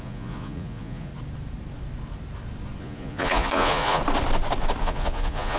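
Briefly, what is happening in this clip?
Wooden rigid heddle loom being worked: scattered knocks and clacks as the heddle is shifted and beaten against the cloth.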